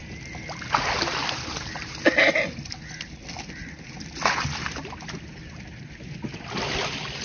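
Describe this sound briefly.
Water splashing and sloshing in several separate bursts as a man wades chest-deep inside a bamboo-slat fish-trap pen.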